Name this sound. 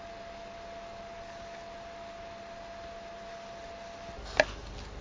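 clicks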